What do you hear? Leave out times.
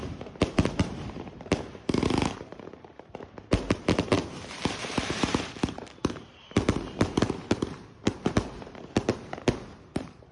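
Samurai Shodown 200-shot firework cake firing a fast, unbroken volley.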